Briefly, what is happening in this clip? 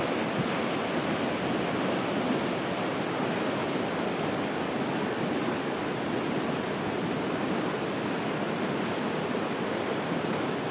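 Flood-swollen brook rushing through whitewater rapids after a thaw and downpour: a loud, steady rush of fast water.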